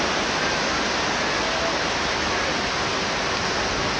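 Strong wind, around force 10, rushing steadily over the microphone.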